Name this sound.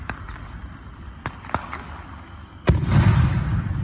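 fireworks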